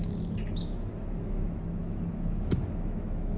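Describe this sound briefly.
Birds chirping a few short times over a steady low hum.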